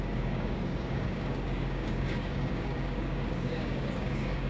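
Friendship water taxi's engine running with a steady low drone.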